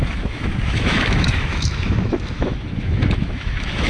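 Wind buffeting the microphone over water rushing and splashing along the hull of a Hobie Adventure Island sailing kayak under way at sea. The rush of spray swells twice, about a second in and again near the end.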